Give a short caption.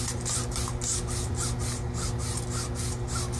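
Two luer-locked syringes being pumped back and forth by hand, the rubber plunger stoppers rasping and rubbing in the barrels as Surgiflo gelatin matrix is mixed with thrombin until smooth.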